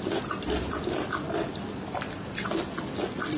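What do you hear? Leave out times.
Close-up chewing.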